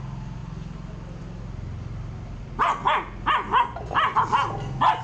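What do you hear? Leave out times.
Labrador puppy barking in play while shoving a stainless steel bowl along a tiled floor, the bowl clanking and scraping on the tiles.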